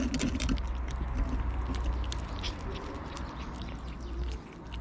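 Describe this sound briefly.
Two kittens chewing and smacking on wet cat food close to the microphone: a steady run of small, quick wet clicks, with a low rumble underneath.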